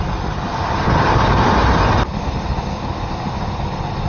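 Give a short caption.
ALn 668 diesel railcar running on the move while climbing a grade: a steady rumble with a low hum.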